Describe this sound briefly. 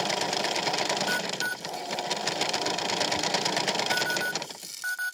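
Toy washing machine running its spin, the small motor turning the plastic drum with a fast, dense clicking rattle.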